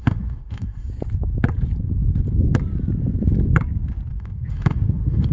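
Basketball bouncing on asphalt as it is dribbled, sharp slaps about once a second, six in all, over a steady low rumble.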